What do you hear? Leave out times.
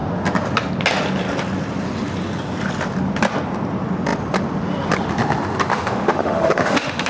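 Skateboard wheels rolling on concrete pavement, with sharp clacks of the board hitting the ground at intervals as tricks are popped and landed.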